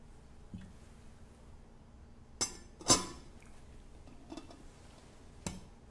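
Metal altar vessels, a chalice and its companions, clinking and knocking as they are handled and set down on the altar while being cleared and purified after communion: a handful of sharp clinks, the two loudest close together near the middle.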